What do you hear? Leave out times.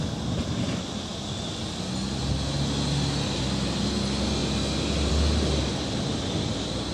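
Tram running on its track.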